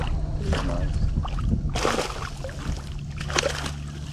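A boat's motor humming steadily, with water splashing and sloshing a few times over it.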